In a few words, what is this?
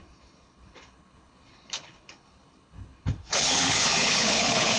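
cordless drill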